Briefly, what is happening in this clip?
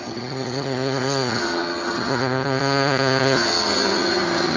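The Enya .19 two-stroke glow engine of a 1/8-scale RC engine buggy running, its pitch rising and falling with the throttle as the buggy drives.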